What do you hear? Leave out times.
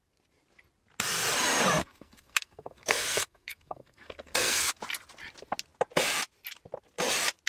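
Cordless drill driving square-drive screws into timber boards in short stop-start bursts.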